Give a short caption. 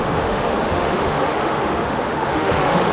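Steady rush of fast river current around a rowed river boat, with wind rumbling on the microphone.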